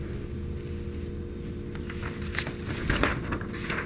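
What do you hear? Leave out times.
Newspaper pages being handled and turned.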